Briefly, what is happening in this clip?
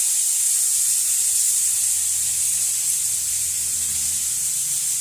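Steady high hiss of green beans sizzling in a hot pan on the stove, with a faint low hum underneath.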